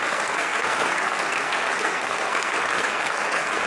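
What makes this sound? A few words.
audience applause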